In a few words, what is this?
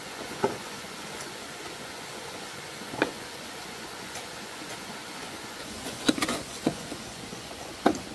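knocks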